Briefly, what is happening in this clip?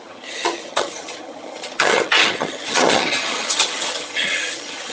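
Wooden knocks, bumps and scrapes of 2x4 wall framing being shifted and fitted into place by hand on a plywood loft floor.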